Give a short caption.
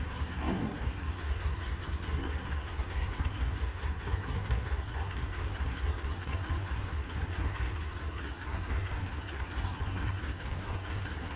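1970 T-25 tractor's engine running at low speed with a steady, even low beat as the tractor drives slowly forward.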